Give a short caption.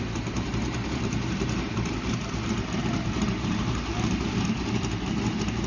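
A drag-racing vehicle accelerating hard.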